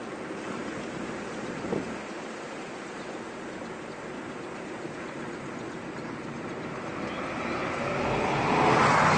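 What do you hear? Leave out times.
Steady rush of wind and tyre noise in an open-top convertible driving at road speed.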